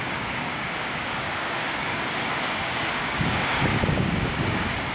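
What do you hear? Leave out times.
Nor'wester (kalbaishakhi) storm: wind and rain hissing steadily.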